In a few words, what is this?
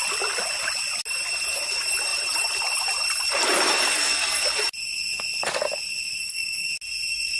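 water splashing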